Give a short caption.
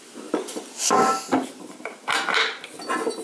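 Electric kettle and ceramic mug being handled.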